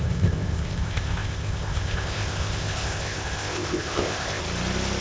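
Can-Am Outlander ATV's V-twin engine running under shifting throttle as it wades through a muddy creek, with water churning around the tyres. The engine note rises and eases a couple of times.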